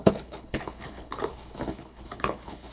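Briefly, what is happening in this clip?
Unboxing handling noise from a cardboard box and its foam insert.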